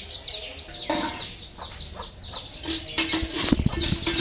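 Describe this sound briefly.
Chickens clucking, with small birds chirping.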